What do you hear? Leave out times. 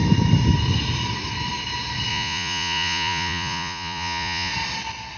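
Jet airliner's turbofan engines running, a high steady whine that drifts slightly in pitch over a low, fluctuating rumble.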